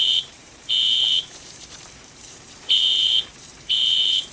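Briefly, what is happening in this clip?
Fire alarm horn sounding the temporal-three evacuation pattern.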